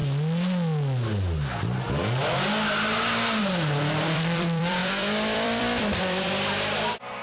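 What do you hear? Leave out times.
Rally cars driven flat out on a tarmac stage in several short passes, engines revving hard and climbing through the gears, with sharp drops in revs as the drivers lift and shift down for corners.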